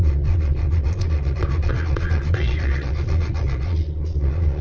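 Pencil scratching back and forth on paper in many short, quick strokes, shading in boxes, over a low steady hum.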